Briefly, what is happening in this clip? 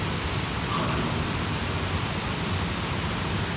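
Steady, even rush of flowing water, unchanging throughout.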